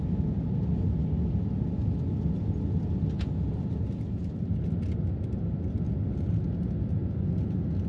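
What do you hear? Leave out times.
Steady low rumble of jet engines and airflow heard inside the cabin of a Boeing 787-8 airliner, with a faint steady hum on top.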